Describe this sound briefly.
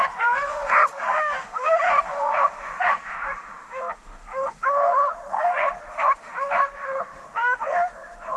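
A pack of rabbit-hunting dogs baying as they run a rabbit's trail.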